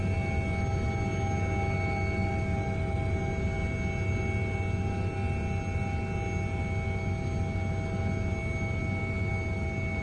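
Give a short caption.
Helicopter in flight heard from inside the cabin: a steady turbine engine whine, with several high tones over a low drone.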